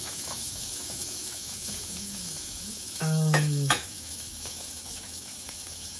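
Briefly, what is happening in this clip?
Polish sausages sizzling steadily on a grill, with a few light clicks.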